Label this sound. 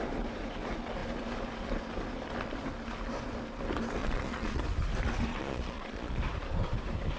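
wind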